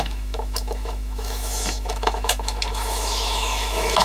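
A sticker label being peeled off a plastic battery pack, a drawn-out tearing rasp that falls in pitch, with small scratches and clicks of a screwdriver against the plastic casing. A sharp click comes about three and a half seconds in.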